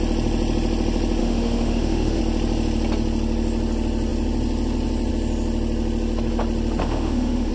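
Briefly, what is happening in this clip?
An engine running steadily.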